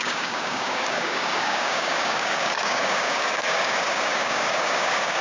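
Steady rushing of a fast-flowing creek and nearby waterfalls, with a few faint clicks.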